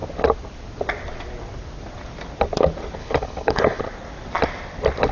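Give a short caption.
Footsteps on a concrete floor scattered with debris.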